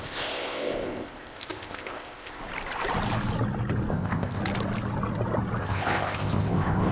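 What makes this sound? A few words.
boat motor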